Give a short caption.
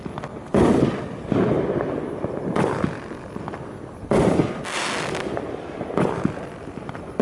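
A 16-shot consumer firework cake (Topgun 'Go For It') firing shot after shot.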